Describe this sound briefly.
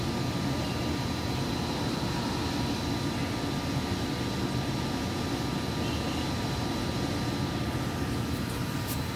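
Steady rumble of a Hudson-Bergen Light Rail car running at speed, heard from inside the car.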